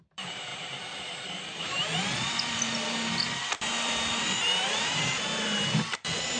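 Milwaukee M18 Fuel cordless drill boring through the shell of a vintage suitcase, its motor whine dipping and recovering as the bit loads up. It runs for about six seconds with two brief stops, starting just after the beginning and stopping about a second before the end.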